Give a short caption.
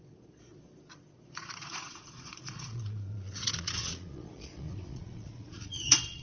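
Dry cat kibble rattling in a plastic bottle and spilling onto a wooden block in several short bursts, with a cat crunching on the kibble.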